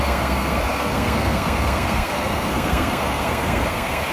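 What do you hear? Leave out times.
Steady rush of water from the Ara Waterfall, an artificial cascade, pouring down over rocks.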